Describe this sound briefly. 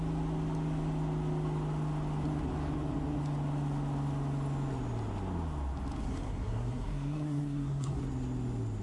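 Turbocharged 2JZ straight-six engine of a 1995 Toyota Soarer under way.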